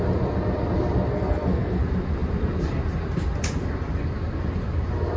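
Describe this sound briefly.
Steady rumble and rush of a passenger train coach rolling at speed, heard from inside the car.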